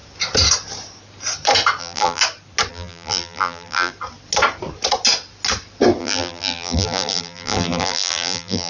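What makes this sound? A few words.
slime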